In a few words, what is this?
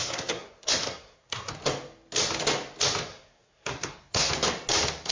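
typewriter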